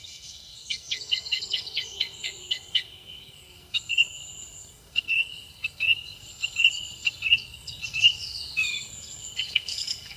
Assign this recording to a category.
Soundscapes > Nature